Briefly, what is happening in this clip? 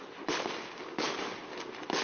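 Aerial fireworks shells bursting.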